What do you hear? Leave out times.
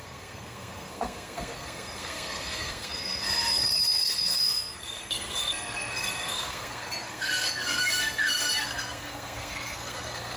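Kanto Railway Joso Line diesel railcar arriving, with several short high-pitched squeals as it slows over its low, steady engine idle.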